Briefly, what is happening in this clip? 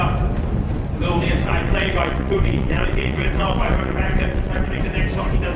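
A man's voice talking, likely match commentary, over a steady low rumble.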